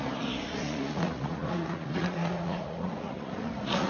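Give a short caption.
Air-cooled flat-six boxer engines of late-1970s to early-1980s Porsche 911 race cars revving up and down repeatedly, with a few sharp cracks.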